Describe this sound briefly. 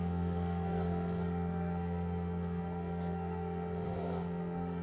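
Compact track loader's engine idling steadily at one unchanging pitch.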